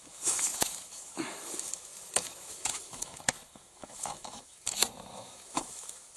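Dry grass, leaves and twigs crackling and rustling underfoot as someone steps around, with irregular sharp snaps and clicks.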